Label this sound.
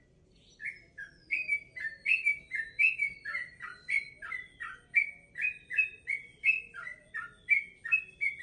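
bulbul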